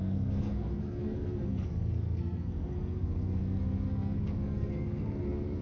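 Alexander Dennis Enviro400 double-decker bus on a Trident chassis accelerating at full kickdown, its diesel engine pulling hard, heard from inside the lower deck. The engine note climbs, drops back at an automatic gear change about one and a half seconds in, then climbs again.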